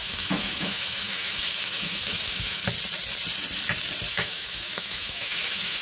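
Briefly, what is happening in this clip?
Sliced duck meat sizzling steadily as it stir-fries in a stainless steel pan, with scattered taps and scrapes of a wooden spatula stirring it.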